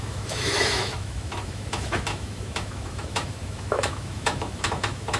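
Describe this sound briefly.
Irregular light clicks and small metallic ticks from a long screwdriver working at seized, worn Phillips-head screws.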